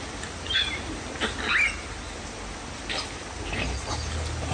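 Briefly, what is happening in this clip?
Nursing piglets squeaking while suckling at a sow.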